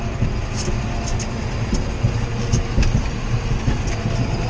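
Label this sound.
tractor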